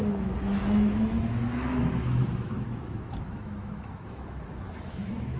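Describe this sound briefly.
City street traffic with cars passing.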